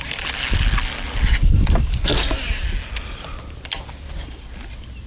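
A baitcasting rod and reel being handled, with a rustle of handling and wind noise and a few sharp clicks, the sharpest about three and a half seconds in.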